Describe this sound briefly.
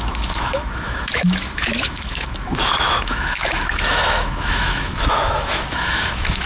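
Heavy mud-caked metal ingots being pulled out of canal water by hand: water sloshing and gurgling and wet mud shifting, with a few sharp knocks of metal, and heavy breathing from the effort.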